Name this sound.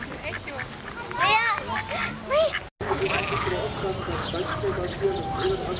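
duck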